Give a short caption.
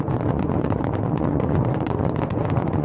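A large fireworks display in full barrage: a dense, unbroken stream of pops and crackles over a steady low rumble of many shells bursting at once.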